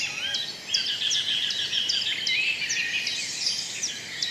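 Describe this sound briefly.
Many small birds chirping and trilling together in a dense, continuous chorus.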